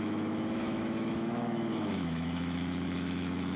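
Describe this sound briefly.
Nissan 370Z's 3.7-litre V6 exhaust pulling hard through the gears.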